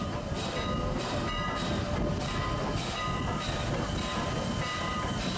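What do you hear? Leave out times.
Canadian National No. 89 steam locomotive close by, with a steady hiss of escaping steam.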